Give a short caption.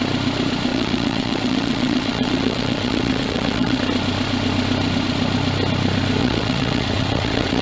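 Engine of a small two-seat ground-effect craft running steadily at low throttle just after starting.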